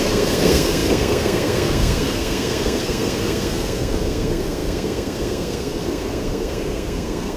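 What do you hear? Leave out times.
Ocean surf washing and breaking over rocks, with wind on the microphone.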